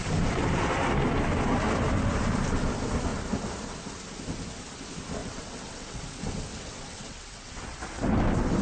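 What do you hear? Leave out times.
Thunderstorm with rolling thunder rumbling low throughout.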